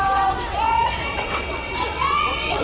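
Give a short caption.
Voices of players and spectators calling out and chattering across a softball field, fainter than the commentary.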